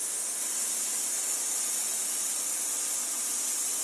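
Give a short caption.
Homemade bandsaw mill's 13 HP engine running steadily.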